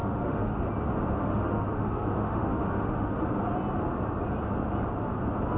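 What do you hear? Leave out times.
Steady road and engine noise inside a Toyota Tacoma pickup's cab while cruising on the highway: an even low rumble with a constant hum, unchanging throughout.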